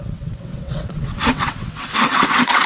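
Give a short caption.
Dry wood crackling and snapping.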